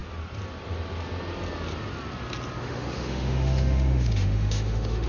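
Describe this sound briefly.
A road vehicle's engine running steadily, with road noise.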